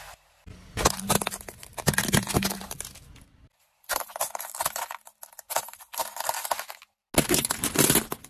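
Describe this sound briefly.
A car tyre rolling over and crushing objects in a run of short separate clips: hard plastic cracking, snapping and crunching under the wheel, each burst cut off abruptly by a moment of silence.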